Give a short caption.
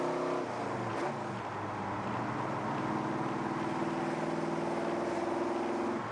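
1971 Plymouth Satellite's 360 V8, heard from inside the cabin while driving.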